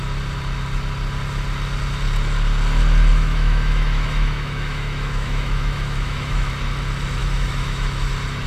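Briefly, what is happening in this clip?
ATV engine running steadily while riding a dirt trail.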